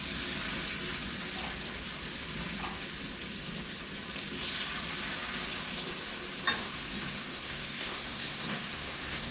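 Chicken thigh pieces sizzling in very hot vegetable oil in a stainless steel frying pan, a steady frying hiss, with a few light clicks of metal tongs against the pan as the pieces are laid in. The sizzle gets a little louder near the end as more chicken goes in.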